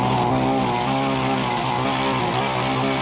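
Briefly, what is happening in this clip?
Petrol brush cutter running at high revs while cutting tall grass, its engine pitch wavering slightly as the cutting head takes the load.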